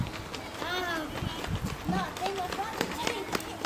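Voices, with a single high call that rises and falls about a second in, over irregular low thumps of footsteps on paving as the person filming walks.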